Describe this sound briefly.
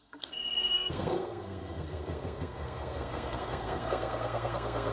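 Mercury Optimax 200 HP outboard, a two-stroke direct-injection V6, started at the key: a short high beep from the warning horn.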